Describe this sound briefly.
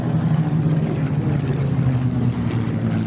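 Supermarine Spitfire's V12 piston engine drone as the fighter flies past, its pitch falling slowly as it moves away.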